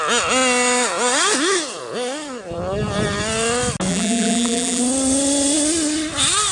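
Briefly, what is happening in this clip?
Small two-stroke nitro glow engine of an RC snowmobile revving up and down, its pitch rising and falling again and again as the throttle is worked.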